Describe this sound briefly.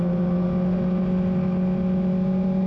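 Yamaha R6 inline-four sportbike engine pulling on gentle throttle.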